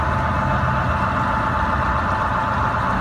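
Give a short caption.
Garden-scale model train's onboard engine sound running steadily, with a low hum under a higher drone, growing gradually louder as the train approaches.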